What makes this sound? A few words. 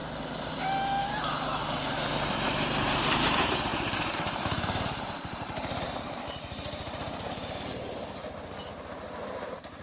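go-kart engine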